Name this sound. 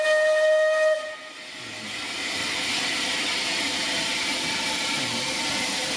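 steam locomotive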